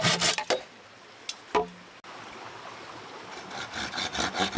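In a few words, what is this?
hand saw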